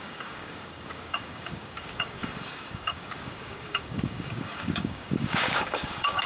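Small, irregular metallic ticks and clinks from clutch pressure-plate bolts being fitted and turned by hand around a Peugeot 206 clutch cover on the flywheel, with a brief rustle about five and a half seconds in and a quick cluster of clicks near the end.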